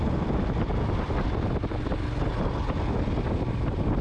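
Royal Enfield Himalayan's single-cylinder engine running steadily while riding, with wind noise on the microphone.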